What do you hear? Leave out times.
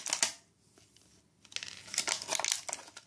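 Clear plastic parts bag crinkling on and off as hands handle it and take small toy-block pieces out.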